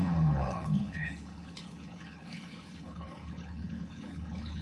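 Off-road 4x4's engine dropping off a rev, its pitch falling over the first second, then running low and steady at idle.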